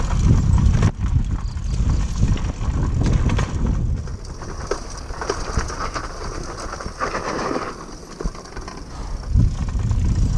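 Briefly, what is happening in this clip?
Mountain bike rolling down a bumpy dirt trail: tyre rumble and the frame and parts rattling over the ground, with heavy wind buffeting on the handlebar-mounted action camera's microphone.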